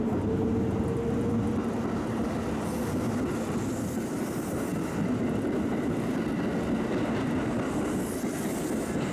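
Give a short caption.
Kintetsu limited express electric train running close past, wheels clattering over the station's points.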